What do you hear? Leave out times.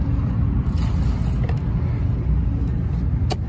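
Gritty scraping and rustling of wet gravel-laden concrete being scooped and worked into a plastic tile mould, over a steady low rumble.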